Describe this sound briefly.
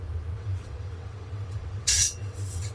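MIG welder laying short tack welds: about five brief hissing bursts.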